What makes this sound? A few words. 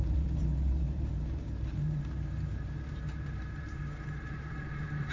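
crow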